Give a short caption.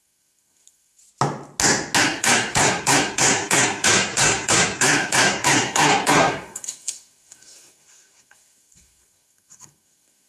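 A mallet driving a chisel into white oak to chop a mortise.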